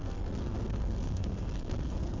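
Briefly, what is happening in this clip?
Engine running steadily under way, heard from inside the cab of a moving vehicle: a loud, constant low drone with a hiss of road noise over it.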